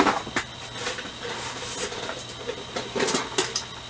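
Cardboard model kit boxes and bagged plastic parts being handled: a few short taps and rustles, with a cluster of them about three seconds in.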